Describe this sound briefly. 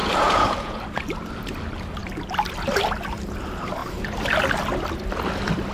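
Water lapping and splashing close to a camera held at the sea's surface, over a steady low hum.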